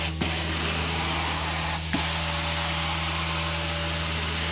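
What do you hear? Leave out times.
Carpet-cleaning extraction wand, a TMF swivel wand with a 14-inch head, drawn across carpet under steady vacuum suction with the hiss of the spray, with a low steady hum under it. The sound is broken briefly by a few short clicks or dips as the wand is worked.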